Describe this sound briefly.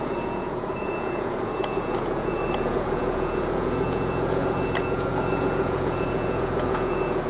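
An HGV's reversing alarm beeping in a steady, evenly spaced series while the lorry backs its trailer into a parking bay. Underneath.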